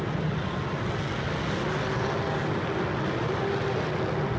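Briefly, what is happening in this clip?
Many demolition derby cars' engines running and revving together in a loud, continuous din, with the pitch wavering as drivers rev up to ram one another.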